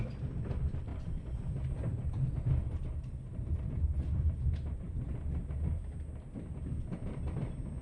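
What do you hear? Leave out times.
Steady low rumble of a 120A passenger coach running behind an ET22 electric locomotive, heard from inside the coach.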